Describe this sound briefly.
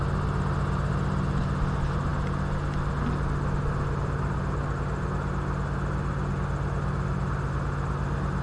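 Airboat's engine and aircraft-type propeller running steadily under way, a loud drone with a rushing noise over it.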